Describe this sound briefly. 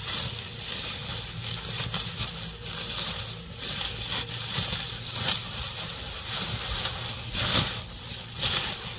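Woven plastic sack rustling and crinkling as hands of green bananas are handled and packed into it, with irregular soft knocks and a few sharper clicks.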